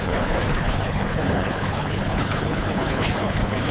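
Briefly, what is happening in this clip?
A motor vehicle engine idling steadily in a haze of street noise.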